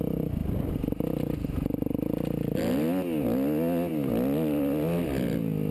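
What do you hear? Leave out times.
Dirt bike engine heard close up from on the bike, revving hard with its pitch rising and falling again and again as the rider works the throttle and shifts gears around a motocross track.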